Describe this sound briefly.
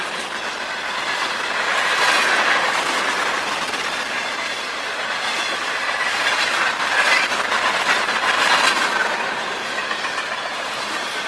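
CSX freight train's cars rolling past close by, wheels clicking over the rail joints.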